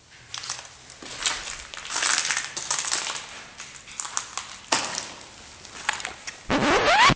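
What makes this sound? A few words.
footsteps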